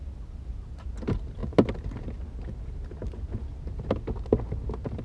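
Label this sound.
fish handling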